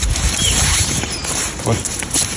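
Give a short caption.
Footsteps of a person walking a small dog along a wet street, with irregular light clicks over a low rumble.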